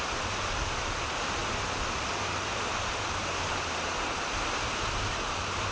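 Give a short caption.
A river rushing steadily, an even, unbroken water noise with a low rumble beneath it.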